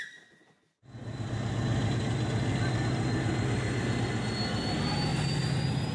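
A steam locomotive's whistle sounds a steady high note that stops under half a second in. After a short gap, an SM42 diesel locomotive's engine runs loudly and steadily close by: a deep, even hum with a faint whine slowly rising in pitch.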